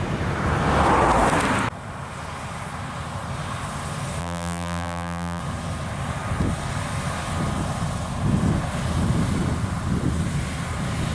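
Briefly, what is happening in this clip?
Claas Lexion 7500 combine harvester running steadily while cutting and threshing barley, a constant low mechanical rumble with a faint steady whine.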